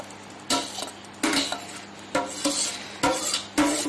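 Metal spoon scraping and clinking against the inside of a stainless steel pot as thick custard pudding is scraped out, in about seven short strokes spaced half a second to a second apart.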